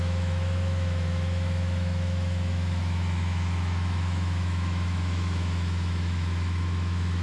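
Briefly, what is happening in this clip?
Rayco RG50 stump grinder running steadily at working speed, its engine and spinning cutter wheel making an even, unbroken drone as the wheel is worked through the ground-out pine stump.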